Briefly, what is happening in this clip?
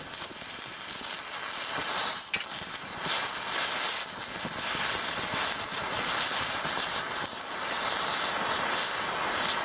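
Calcium sulfate and aluminium thermite brick burning.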